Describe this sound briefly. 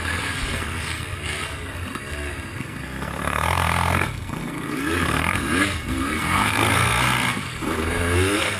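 Small off-road engine revving up and falling back again and again while riding a trail.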